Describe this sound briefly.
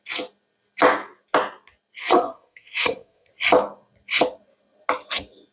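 Kitchen knife chopping fresh ginger on a cutting board.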